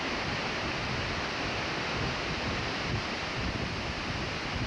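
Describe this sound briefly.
Steady rushing wind noise.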